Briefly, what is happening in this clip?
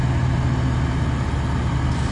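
Diesel engine of a 115-ton mobile crane running steadily with a low hum while the crane lifts and swings a locomotive truck of about 30 tons.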